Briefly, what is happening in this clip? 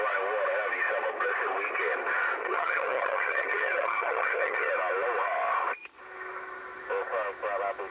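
Distorted, hard-to-follow voices coming through the speaker of an HR2510 radio transceiver over band hiss.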